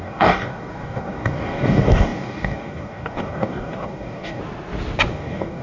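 Light knocks and clicks from a plastic-welding iron and plastic stock being worked against a flexible plastic bumper cover, with a sharper knock about half a second in and another a little after five seconds.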